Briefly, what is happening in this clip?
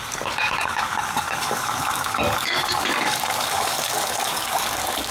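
Beaten eggs sizzling in hot oil in a frying pan as they are poured in and stirred.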